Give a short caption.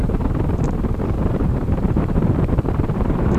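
Wind from a paraglider's flight rushing over the camera microphone.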